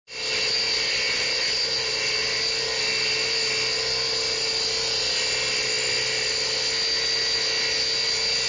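Ryobi 16-inch variable-speed scroll saw running steadily, its reciprocating blade cutting through a thin wooden board: a constant hum with a high whine over the rasp of the cut. The sound drops out for a moment at the very start, then runs evenly.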